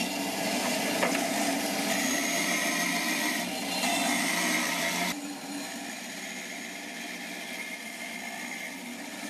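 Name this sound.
bandsaw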